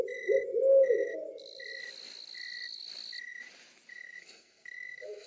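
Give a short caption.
Night-time nature ambience track.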